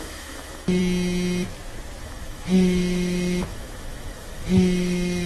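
A smartphone vibrating on a hard tabletop for an incoming call: three steady buzzes of just under a second each, about two seconds apart.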